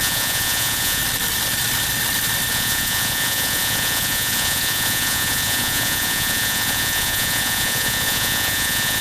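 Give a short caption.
Electric food processor running without pause as it blends biscuit crumbs with melted butter into a cheesecake crumb base. It is a steady motor whine with a high tone held throughout, and it switches on and off abruptly.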